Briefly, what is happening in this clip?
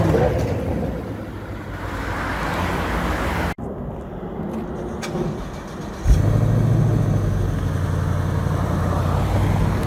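A sequence of car engine sounds.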